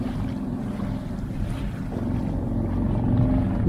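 A small motorboat's petrol engine running steadily as the boat moves across the lake, with wind on the microphone.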